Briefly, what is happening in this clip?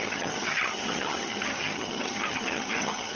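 Water running steadily into a bathtub, with small splashes and drips as sneakers shift in the shallow water.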